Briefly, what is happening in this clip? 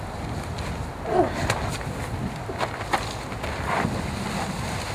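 A heavy paper sack of Portland cement being handled and tipped into a plastic tub: paper rustling and a few short knocks over steady wind noise on the microphone.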